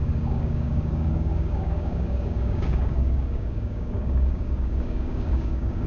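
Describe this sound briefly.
Bombardier Desiro (DB class 642) diesel railcar under way, heard from inside: a steady low rumble from its underfloor diesel engines and its wheels on the track.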